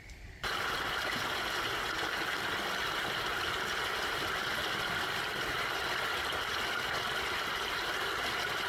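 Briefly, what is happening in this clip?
Small, shallow mountain stream trickling and babbling steadily over its bed.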